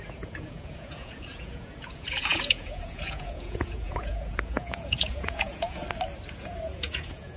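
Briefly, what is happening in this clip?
Pond water sloshing and splashing as a metal plate is dipped in and plate-loads of water are flung back out, with drips and trickles between.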